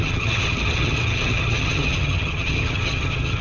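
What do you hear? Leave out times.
Wind rushing over a helmet-mounted camera's microphone on a moving motorcycle, with the bike's engine running underneath at road speed.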